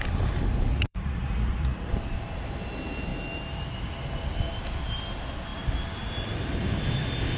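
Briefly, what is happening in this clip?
Jet airliner's engines at taxi power.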